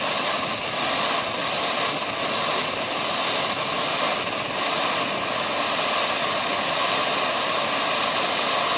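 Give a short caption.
Petrol-fuelled liquid-fuel camping stove burning with a steady, loud rushing hiss, turned down to its lowest petrol setting.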